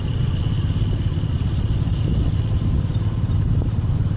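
Steady low rumble of engine and road noise from a vehicle moving along a highway in traffic, with a thin steady high whine.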